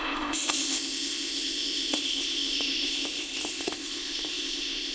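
Metal lathe spinning a brass rod while a clamp-type knurling tool presses its wheels into it, with the sound sped up tenfold. A steady hiss with a steady hum and scattered ticks starts abruptly about half a second in.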